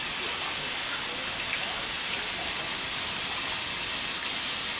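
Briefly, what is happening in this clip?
A shower running.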